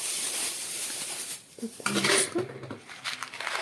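Plastic feed bags crinkling and rustling as hands handle them, with a sharp click a little over two seconds in.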